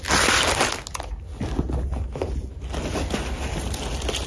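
Clear plastic bags of bead packets crinkling and rustling as they are handled: a loud rustle in the first half-second, then lighter, irregular rustles and small clicks.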